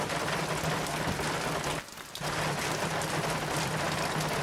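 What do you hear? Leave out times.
Steady rain falling and pattering on surfaces, with many small drips over a steady low hum.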